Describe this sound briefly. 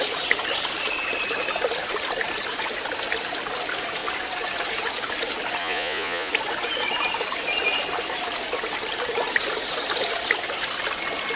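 A steady trickle of flowing stream water.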